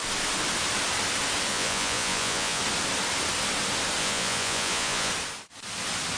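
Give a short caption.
Steady rush of a rocky mountain stream and small waterfall, an even hiss of running water.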